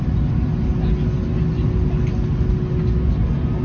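Steady low rumble inside the cabin of an Airbus A330 airliner during pushback and taxi, with a thin steady hum over it.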